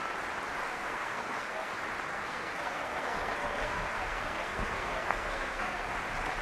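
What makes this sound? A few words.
applause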